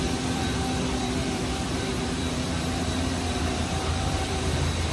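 Steady machine-shop hum: a low drone with a few steady tones over a constant hiss, unchanging throughout.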